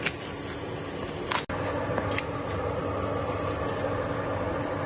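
A steady fan-like whir and hum from a kitchen appliance, a little louder from about one and a half seconds in, with a single knife tap on a wooden chopping board early on as green chillies are sliced.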